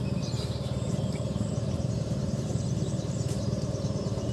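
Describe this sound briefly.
Steady low outdoor background rumble, with faint high bird chirps and a few light clicks scattered through it.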